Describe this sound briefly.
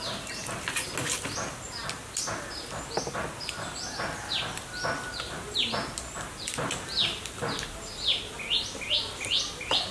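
Cola poured from a plastic bottle into a glass, with hissing and fizzing.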